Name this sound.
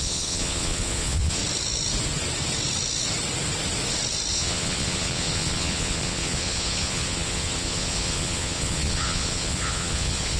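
insect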